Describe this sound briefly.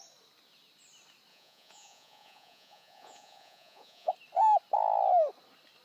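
Spotted dove cooing.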